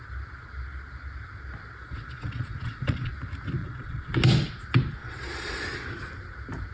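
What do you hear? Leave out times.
Small parts of a Tippmann TiPX paintball pistol being handled and fitted by hand.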